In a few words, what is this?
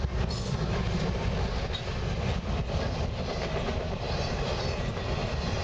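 freight train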